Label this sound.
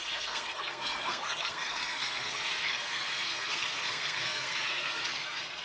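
sizzling caramel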